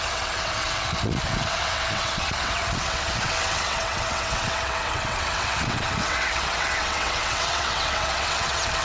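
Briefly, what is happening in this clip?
Farm tractor engine running steadily while ploughing, a constant hum under a wide haze of noise, with scattered low thumps and a few short, faint bird calls.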